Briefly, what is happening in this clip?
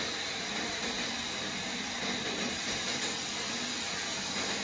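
Bosch electric paint sprayer running steadily: the whine of its air unit and the even hiss of air and paint from the spray gun, with a faint high steady tone.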